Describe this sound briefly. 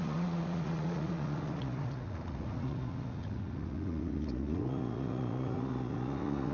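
Suzuki Hayabusa's inline-four engine under way.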